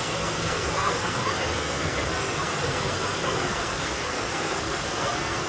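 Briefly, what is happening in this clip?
Waterfall water rushing in a steady, even hiss, with faint voices in the background.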